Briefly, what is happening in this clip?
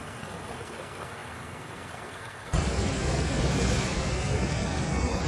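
Heavy rain and rushing runoff water, a steady dense hiss.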